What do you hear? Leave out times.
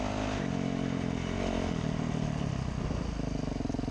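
Yamaha YZ450F's four-stroke single-cylinder engine under way, its revs rising and falling with the throttle throughout. The revs drop off briefly a few times, and there are a few short knocks.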